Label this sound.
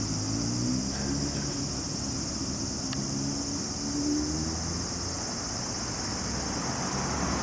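motorcycle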